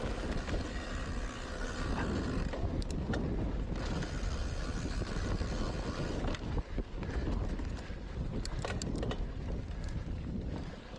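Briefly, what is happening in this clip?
Rockrider XC 900 mountain bike ridden at speed on a forest trail: steady wind rush on the camera microphone over the rumble of the tyres, with scattered sharp clicks and rattles from the bike.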